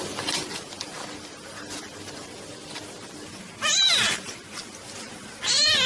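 Tiny kitten meowing twice: a short high mew about three and a half seconds in and a slightly longer mew that rises and falls near the end. A sharp click sounds under half a second in.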